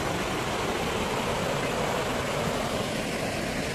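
Loud, steady rush of heavy water pouring over a small hydroelectric dam's spillway.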